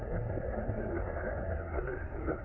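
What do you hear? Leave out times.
Slowed-down, pitched-down lake-shore ambience: a steady low rumble of wind and water at a camera just above the surface, with a few faint clicks and small splashes.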